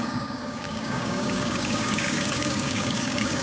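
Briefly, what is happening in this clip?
Water pouring from above into a tank packed with hydrogel beads, splashing steadily, over a continuous mechanical hum.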